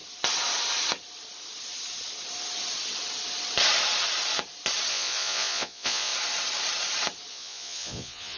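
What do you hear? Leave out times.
Plasma cutter torch (Velt Cut 60) cutting steel: a loud, steady hiss that drops out sharply for a moment several times and comes straight back.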